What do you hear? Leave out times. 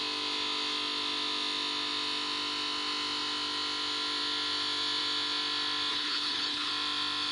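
Diamond saw blade of a CNC 5-axis bridge saw cutting stone at a bevel: a loud, steady high-pitched whine over a lower motor hum.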